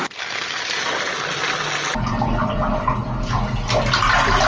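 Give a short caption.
Water pouring and splashing as paving and a drain gully are washed down with soapy water, heard in several separate stretches that start and stop abruptly.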